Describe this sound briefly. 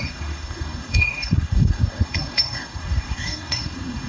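Scattered high, clear chiming pings, with low thumps of wind buffeting the microphone.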